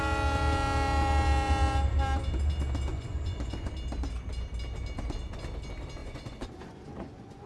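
BNSF diesel freight locomotive sounding its multi-note air horn in one long blast, with a short toot about half a second after it, over the low rumble of the engine. The train then rolls steadily through the grade crossing, the noise slowly fading.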